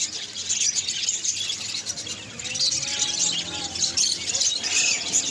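A crowd of caged budgerigars and other small parrots chattering together, a dense, continuous high-pitched twittering.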